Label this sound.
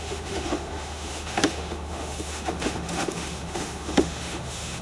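scrub brush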